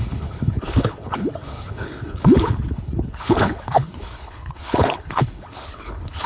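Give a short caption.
Stainless yabby pump being worked in wet sand and shallow water: a series of about ten short sucking sounds, each dropping quickly in pitch, as the plunger draws up and blows out the sand cores.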